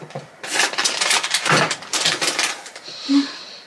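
Banana being eaten up close: a dense run of small wet clicks and smacks for about two seconds, then a short breathy puff of air.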